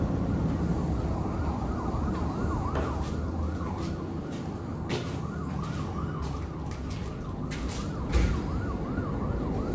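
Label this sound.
siren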